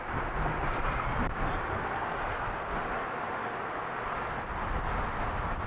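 Streetcar turntable slowly turning with a single-ended vintage streetcar aboard: a steady mechanical rumble with a few faint clicks.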